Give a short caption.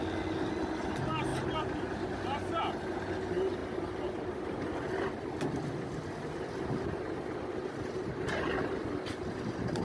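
A vehicle engine running steadily while a cow is hoisted out of a hole by rope.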